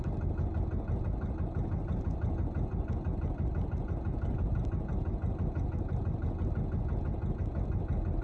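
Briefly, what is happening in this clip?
Small fishing boat's engine running steadily with an even, fast low throb, and a few sharp clicks over it.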